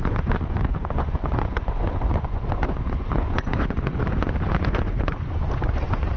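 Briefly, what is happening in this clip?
Heavy wind buffeting on the microphone of a Kymco Xciting 250i scooter riding at speed, a steady roar with its single-cylinder engine mostly buried underneath.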